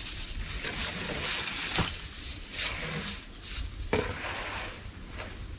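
Wooden boards knocking together as they are moved and stacked by hand, with sharper knocks about one and a half and three and a half seconds in, over a steady outdoor rustle.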